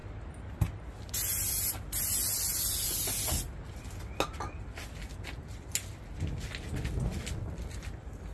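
Aerosol can of starting fluid sprayed into the gap between a tire's bead and its rim in two hissing bursts: a short one, then after a brief break a longer one of about a second and a half. A few light clicks follow.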